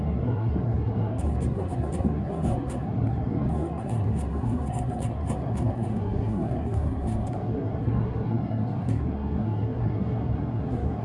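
A kitchen knife knocks once on the cutting board as it goes through an apple, then makes faint crisp ticks and scrapes as an apple wedge is peeled by hand, over a steady low hum.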